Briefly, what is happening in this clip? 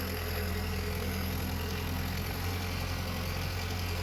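Diesel engine of a Komatsu D20 bulldozer running steadily.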